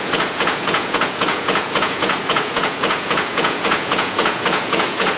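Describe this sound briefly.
Automatic paper cup fan die-cutting machine running.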